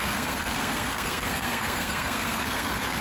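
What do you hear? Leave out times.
Steady rain falling: an even, unbroken hiss.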